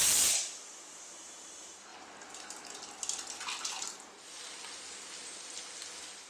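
Kitchen cooking sounds: a short loud rush of noise just after the start, then thick cooked dal pouring and splashing from a pressure cooker into a steel pot, then a steady sizzle of sliced ivy gourd frying in a kadai.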